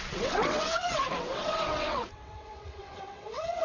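Brushless electric motor of a Traxxas Spartan SR 6S RC deep-vee boat whining at high revs, its pitch dipping and rising again as the boat spins out. Water spray hisses through the first half of the whine. From about halfway the whine is quieter and lower, then climbs again near the end.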